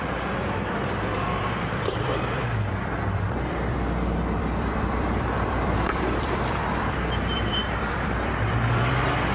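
Steady hiss and low hum of an old broadcast soundtrack carrying faint outdoor ballpark ambience, broken by two sharp knocks: a faint one about one and a half seconds in and a louder one about five and a half seconds in.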